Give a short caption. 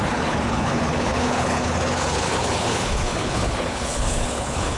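Urban traffic ambience.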